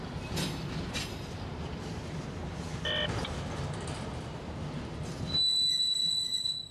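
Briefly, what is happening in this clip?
Autorack freight cars rolling past, their steel wheels rumbling on the rails with irregular clacks over rail joints and short metallic squeals.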